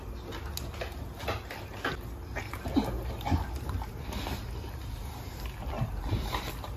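American bully dogs eating raw meat from a plate: faint, scattered chewing, lapping and lip-smacking.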